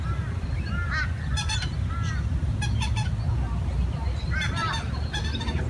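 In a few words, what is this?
bird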